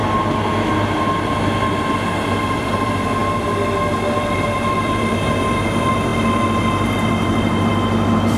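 ScotRail electric multiple unit moving through the station at low speed: a steady electric whine with several held high tones over a low hum. A brief hiss comes near the end.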